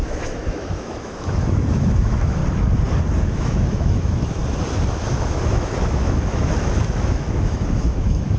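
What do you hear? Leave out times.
Wind buffeting the microphone in a heavy low rumble, with waves washing over the rocks of the shore beneath.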